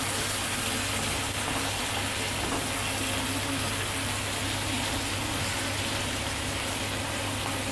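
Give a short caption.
Sliced pork and onions in ginger sauce sizzling steadily in a nonstick frying pan turned down to lower heat.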